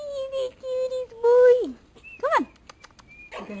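High-pitched drawn-out vocal calls, two long held notes followed by a short yelp that rises and falls, about two and a half seconds in.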